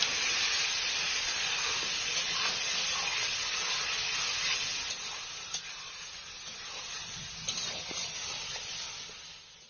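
Meat and spice pastes frying in hot oil in a black iron kadai, sizzling steadily while being stirred with a metal spatula, with a few light spatula knocks against the pan. The sizzle drops a little partway through and fades out just before the end.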